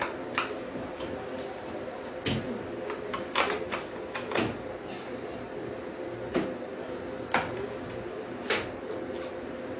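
Irregular knocks and clunks of kitchen items being handled and moved while a cupboard area is cleared, about eight separate bumps over a steady faint hum.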